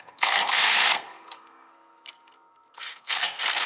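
Cordless impact driver running twice in bursts of about a second each, snugging the nuts on a lawn tractor's drive-belt idler pulleys. The second burst comes near the end.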